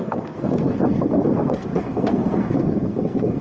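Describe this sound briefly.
Indistinct voices of people aboard a small open fishing boat, with wind buffeting the microphone.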